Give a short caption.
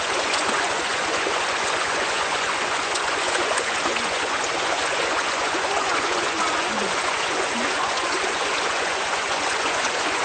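Shallow stream running over rocks: a steady, even rush of flowing water.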